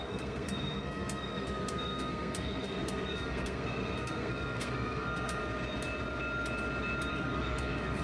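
Diesel-electric locomotives running slowly with a steady engine rumble and a constant high whine, with irregular sharp metallic clicks throughout.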